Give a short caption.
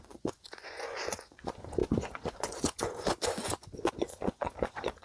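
Close-miked chewing and crunching of spicy stir-fried chicken and fresh leaf wraps: wet, crisp crunches and mouth clicks.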